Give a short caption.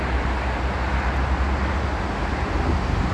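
Steady outdoor background rumble, heaviest in the low end, with no distinct events.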